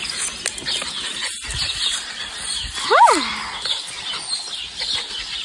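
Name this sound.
dog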